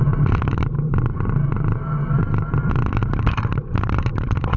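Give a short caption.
Riding noise picked up by a camera mounted on an e-bike: steady wind rush and road rumble with frequent small knocks and rattles over rough pavement.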